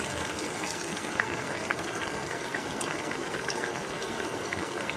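A pan of instant noodles simmering in broth: a steady bubbling hiss with small scattered pops.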